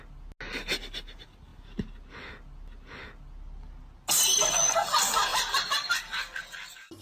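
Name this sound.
cat, water tap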